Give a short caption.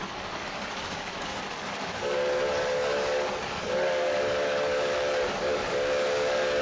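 Shay geared steam locomotive working hard, with a steady running noise.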